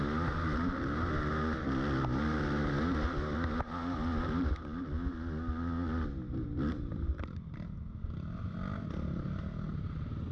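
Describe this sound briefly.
Dirt bike engine revving up and down as it is ridden hard over rough trail.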